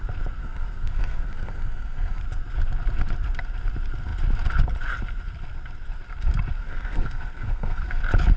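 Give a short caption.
Mountain bike rattling down a rough dirt and rock downhill trail: a steady low rumble with constant irregular knocks and clatter from the bike as it hits bumps.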